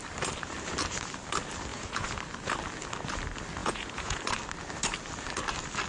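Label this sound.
footsteps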